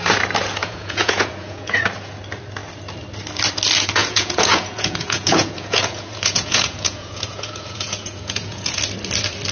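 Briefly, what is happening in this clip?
Crinkling and rustling of the clear plastic tray and the foil and plastic wrappers of chocolate bars as they are handled, in irregular crackly bursts with sharp clicks.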